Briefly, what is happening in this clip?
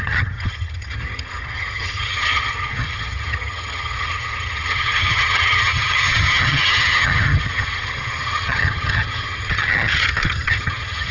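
Muffled rumble of wind and movement against a pole-mounted action camera on a snowy slope, swelling and fading, with a few sharp knocks of the camera housing.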